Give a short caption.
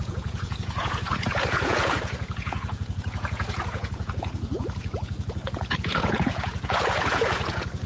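Water splashing and sloshing in several bursts as hands and legs move through shallow water, groping into a bank hole for fish, over a steady low motor drone.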